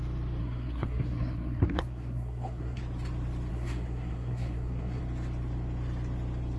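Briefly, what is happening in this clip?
A steady low machine hum.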